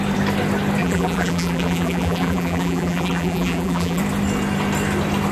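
Aquarium water circulating: water trickling and dripping over a steady low motor hum, typical of a running tank filter or pump.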